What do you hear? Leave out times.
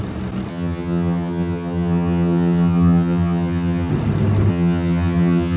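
A low, steady vehicle engine hum that slowly grows louder.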